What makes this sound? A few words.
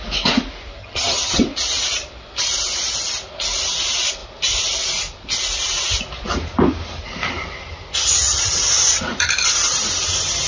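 spray paint can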